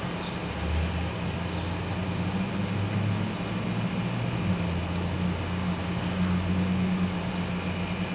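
Low, steady drone of a vehicle engine running, its pitch shifting slightly up and down.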